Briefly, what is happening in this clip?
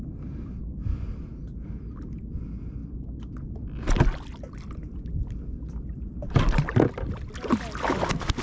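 A hooked fish thrashing at the surface beside a kayak.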